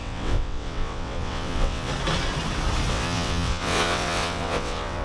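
Loaded metal shopping cart rattling as it rolls over concrete, with a low rumble of wind or traffic behind.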